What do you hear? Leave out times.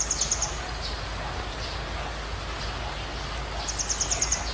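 Steady rain with several birds singing.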